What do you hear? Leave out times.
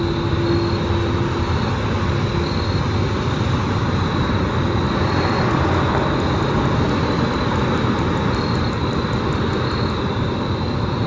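Grasshoppers stridulating: a thin, high chirring made of regular short pulses.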